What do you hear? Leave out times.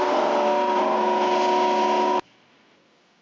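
Cyclean engine-wash unit pumping water at pressure through the nozzles of the engine-wash ring adapters in a test flush.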